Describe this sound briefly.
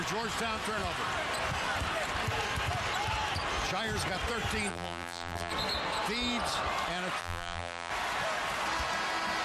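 A basketball being dribbled on a hardwood court, with short sneaker squeaks, over steady arena crowd noise during live play.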